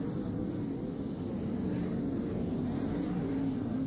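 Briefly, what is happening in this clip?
A field of sprint cars racing on a dirt oval: several V8 engines running hard at once, their pitches rising and falling as the cars go around the track.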